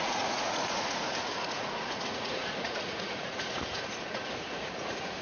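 BNSF freight train with GE diesel locomotives rolling past: a steady noise of engines and steel wheels on the rails, with one sharp click about three and a half seconds in.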